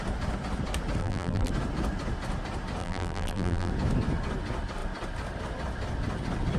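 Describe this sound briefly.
Steady low rumble of a fishing boat under way, its engine running.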